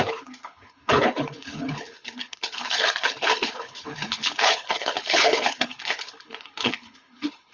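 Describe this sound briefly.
Hands handling trading cards and their packaging on a tabletop: irregular rustling and crinkling, with a few sharp knocks as things are set down.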